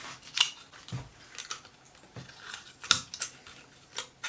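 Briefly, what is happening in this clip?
Aluminium foil crinkling and crackling as it is folded and pressed by hand, in many irregular sharp crackles.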